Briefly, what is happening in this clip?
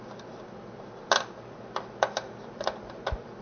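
Light clicks and taps from hands fitting an M.2 SSD into its motherboard slot, about a dozen at irregular intervals.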